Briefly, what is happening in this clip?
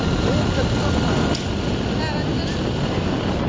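Motorcycle running at road speed, heard from the pillion seat, with wind rushing over the microphone.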